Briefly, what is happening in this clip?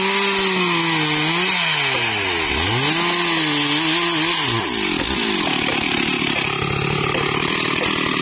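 STIHL MS 382 two-stroke chainsaw sawing through a thick tree limb. The engine's pitch sags as the chain bites into the wood, and several times it drops right off and climbs again as the throttle is let go and squeezed.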